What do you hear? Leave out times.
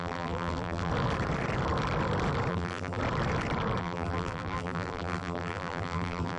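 Steady wind and road noise picked up by an action camera on a road bike as it rolls and gathers speed, with scattered faint clicks.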